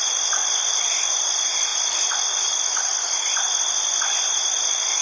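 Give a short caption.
Steady night chorus of crickets and other insects: two continuous high-pitched trills layered together, with faint short chirps beneath.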